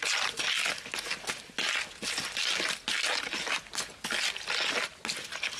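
Hand squeezing and mashing chopped chilies and garlic in liquid in a plastic bowl: a quick run of wet squishing and crunching with small sharp clicks.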